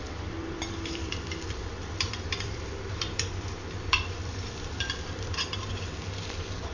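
Veg burger patty sizzling softly in butter on a non-stick grill pan, with a dozen or so light clicks and scrapes of a spatula against the pan as the patty is turned, over a steady low hum.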